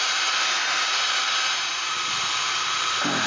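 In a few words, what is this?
cordless drill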